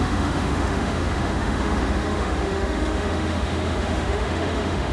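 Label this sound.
truck engine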